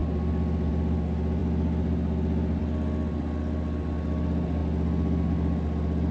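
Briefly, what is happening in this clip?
Chevrolet 327 small-block V8, fitted with cast-iron exhaust manifolds, running at a steady speed on an engine dyno while it warms up.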